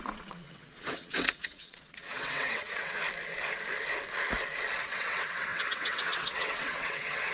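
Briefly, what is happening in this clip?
Steady high-pitched insect drone from the swamp.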